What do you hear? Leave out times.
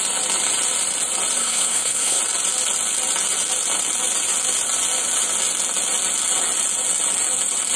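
A few light knocks and clicks of steel being handled.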